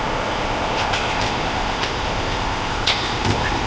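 Steady hum of a badminton arena between points, with a few faint ticks about a second in and again near three seconds.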